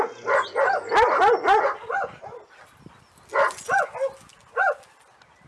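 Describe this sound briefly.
Doberman pinscher guard dog barking at the fence, in bouts of rapid loud barks broken by short pauses.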